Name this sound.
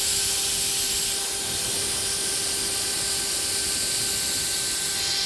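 CNC router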